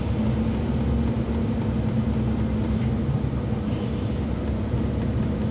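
Diesel engine and hydraulics of a 75-ton Tadano rough-terrain crane running steadily, heard from inside the operator's cab while the main winch is run.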